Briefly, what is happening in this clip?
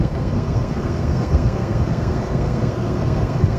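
Steady low rumble of outdoor background noise.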